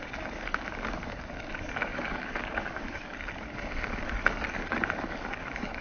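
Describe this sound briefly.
Pneumatic tyres of an Acedeck NYX Z1 electric mountainboard rolling over a dirt road: a steady gritty crackle scattered with small ticks from grit and pebbles under the wheels.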